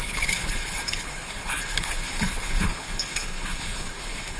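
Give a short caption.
Wind noise on a helmet-mounted action camera, with a handful of short scrapes and taps as a climber's hands and shoes move on the rock.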